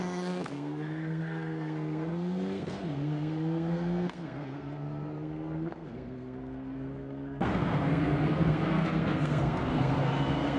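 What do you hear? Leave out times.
Rally car engines revving hard, the pitch climbing and dropping again and again through gear changes.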